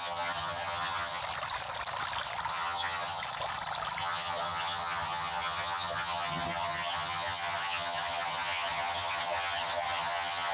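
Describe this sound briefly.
Thin jets of water from clay-pot fountains falling into a shallow pond, a steady trickling splash.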